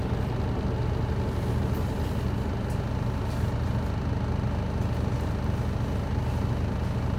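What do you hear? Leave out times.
Isuzu Erga city bus's four-cylinder turbodiesel heard from inside the cabin, running steadily at a low drone.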